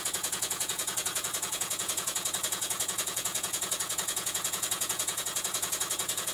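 Stuart 5A model steam engine running on compressed air, beating rapidly and evenly at about ten beats a second with a hissing edge. Its crankshaft-driven mechanical lubricator turns with it, the ratchet now advancing every revolution because the pawl's over-tightened bolt has been slackened.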